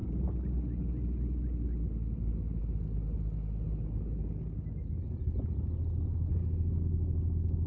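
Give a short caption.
A vehicle engine running steadily at low speed, following the flock at walking pace.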